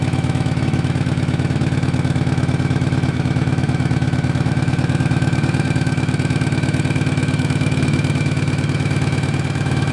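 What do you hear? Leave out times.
A 1963 Harley-Davidson Panhead's V-twin engine idling steadily.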